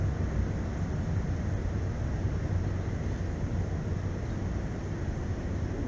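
Steady wind noise on the microphone, a low rumble with hiss above it, unbroken throughout.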